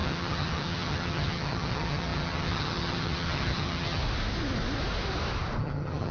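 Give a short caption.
Heavy wind rushing over the camera microphone during a fast descent under a paraglider-type canopy with its lines twisted.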